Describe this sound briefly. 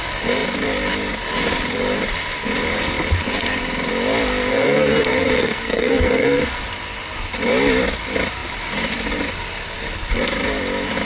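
Dirt bike engine heard from on the bike, revving up and dropping back in short runs as the throttle is worked on a bumpy trail. Knocks and rattles from the bike hitting the ground come through.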